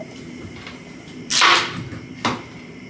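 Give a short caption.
Kitchen knife chopping a daikon radish into chunks on a plastic cutting board.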